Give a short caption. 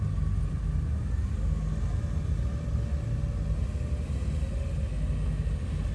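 Several Yamaha FJR1300P police motorcycles, each with an inline-four engine, running as they pull away one after another in a column.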